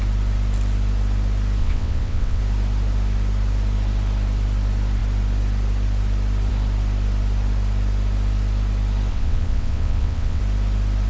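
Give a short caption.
Steady low electrical hum with a faint hiss over it.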